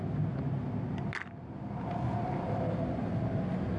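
Steady low outdoor background rumble with one sharp click about a second in; the rumble briefly dips after the click, then returns.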